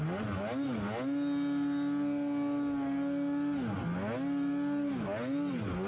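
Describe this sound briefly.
A 2024 Polaris 9R snowmobile's two-stroke engine, heard from the rider's seat while riding in deep powder.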